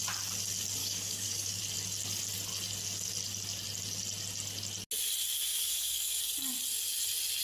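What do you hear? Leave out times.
Salmon steak sizzling in hot fat on a grill pan: a steady high hiss with a few short pops and crackles.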